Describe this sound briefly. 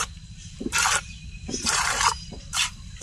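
Milk squirting from a cow's teats into a plastic bucket during hand milking.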